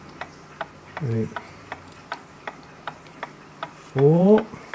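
Vintage mechanical wall clock movement ticking steadily on a test stand, nearly three ticks a second, its escapement running in beat. A man's voice makes two short sounds, one about a second in and one near the end.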